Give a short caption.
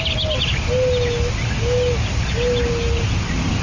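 Several birds singing, with quick high chirps and trills.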